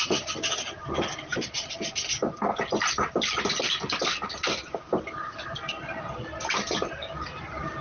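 A soft, wet slate stone piece rubbed and crumbled between the fingers in a basin of water: irregular small crackles and clicks with water sloshing and dripping, busiest in the middle and sparser near the end.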